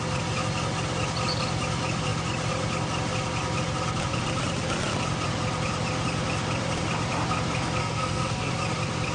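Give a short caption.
A motor running steadily, a loud even drone with a few steady tones over it.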